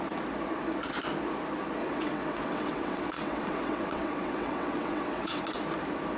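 Steamed blue crab shells being snapped and picked apart by hand: a handful of short, sharp cracks and clicks, the loudest about five seconds in, over a steady low background hum.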